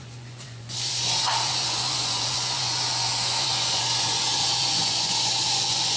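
Aerosol can of bug spray hissing in one long continuous spray, starting about half a second in.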